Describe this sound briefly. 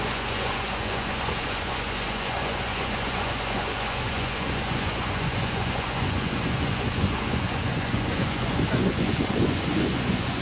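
Steady rushing noise of a boat moving across open water.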